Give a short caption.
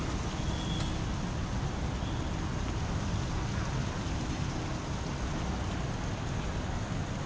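Steady rumble of city street traffic.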